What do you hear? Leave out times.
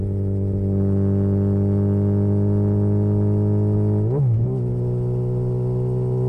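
Suzuki B-King's inline-four engine and exhaust under way, with a deep note. The engine revs up in gear.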